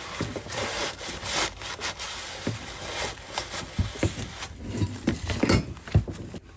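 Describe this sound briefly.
Shop towels rubbing and wiping around the throttle body opening of an intake manifold, being cleaned with brake parts cleaner.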